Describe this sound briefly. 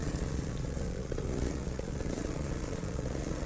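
Trials motorcycle engines running as they ride a rough trail, the pitch rising and falling over and over with the throttle.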